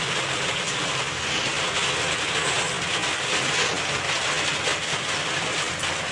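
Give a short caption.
Steady bubbling hiss of chicken broth boiling in a stainless steel pot on a gas stove as noodles are stirred in, with a few sharp knocks of the stirring utensil against the pot late on.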